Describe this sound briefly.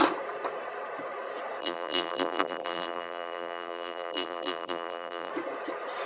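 Chef's knife making hasselback cuts in a raw sweet potato, the blade stopping on wooden spoons laid on a wooden cutting board: a series of irregular short clicks and taps over a steady background hum.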